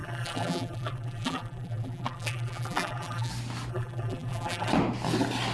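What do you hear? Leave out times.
Cardboard laptop box being handled and opened by hand: scattered taps, scrapes and rustles of cardboard, with a couple of louder knocks, over a steady low hum.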